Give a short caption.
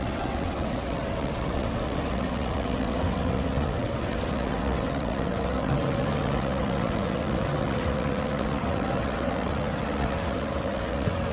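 Tractor diesel engine running steadily at low revs, its pitch shifting slightly at times.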